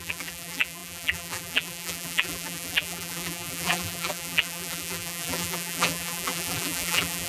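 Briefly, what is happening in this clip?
Red-legged partridge calling.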